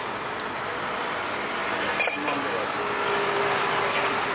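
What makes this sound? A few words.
street ambience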